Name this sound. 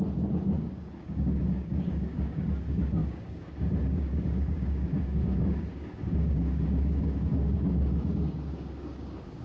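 loudspeaker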